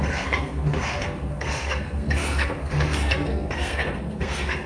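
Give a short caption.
Flatbed label die-cutting machine running.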